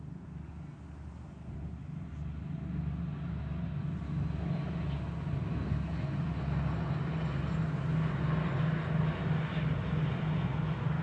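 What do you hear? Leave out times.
A DB class 218 diesel-hydraulic locomotive passes at speed.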